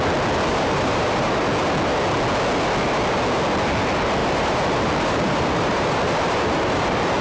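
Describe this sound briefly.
Steady driving noise of a car on the road: engine, tyre and wind noise blended into one loud, unchanging rush.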